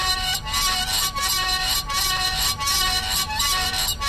Squeaking ventilator in a window
An old plastic ventilator ist being opened and closed. You hear the blades spinning from the incoming air.
Recorded in Genoa, Italy.
blowing, fieldrecording, squeeking, field, field-recording, wind, weird, air, air-conditioning, fan, blow, ventilator, ventilation, recording, noise, conditioning, squeaking, vent